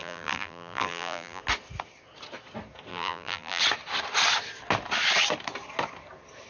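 Handling of a plastic multi-disc DVD case: several sharp clicks as the hinged disc trays are flipped and knocked together in the first two seconds, then rustling and sliding of the case against its cover sleeve, with a few more clicks near the end.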